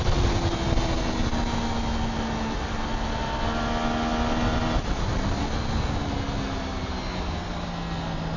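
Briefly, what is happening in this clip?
Triumph Daytona 675 three-cylinder engine heard onboard at racing speed, with wind rushing over the microphone.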